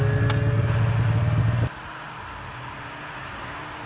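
Polaris Indy snowmobile engine running close by as the sled pulls away, cut off abruptly a little under two seconds in. After that a quieter, steady snowmobile engine hum follows, as another sled comes up the trail from a distance.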